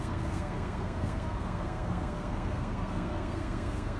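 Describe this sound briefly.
A steady, low mechanical hum, with no change in level, of the kind given off by a large ship's machinery and ventilation on deck.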